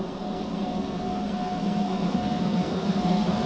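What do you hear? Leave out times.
ÖBB class 1144 electric locomotive hauling double-deck City Shuttle coaches, approaching and passing at speed.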